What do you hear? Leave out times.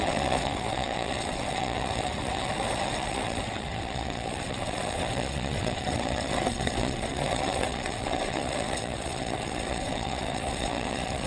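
Steady rushing and rumbling of skis sliding over packed snow while being towed up a T-bar lift, heard through a camera mounted on the rider's ski-bike.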